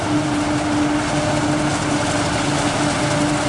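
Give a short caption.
Claas self-propelled forage harvester and the tractor running alongside it, working through standing maize, with a steady mechanical hum.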